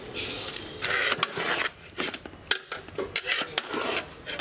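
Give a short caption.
Metal spatula scraping and knocking against the side of a large metal cooking pot as cooked rice is mixed, with many short clanks and scrapes.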